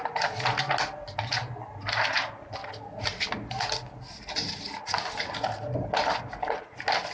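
Pages of a paperback book being riffled and the book handled in the hands: irregular paper rustles with sharp clicks and flaps.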